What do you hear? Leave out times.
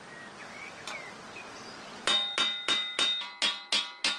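Hammer peening a rivet through a shovel's steel socket laid on an anvil.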